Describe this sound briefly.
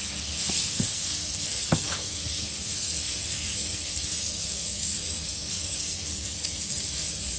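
Grated carrot, onion and leek sizzling as they sauté in olive oil in a frying pan, with a steady hiss. A wooden spoon stirs the vegetables and knocks sharply against the pan several times.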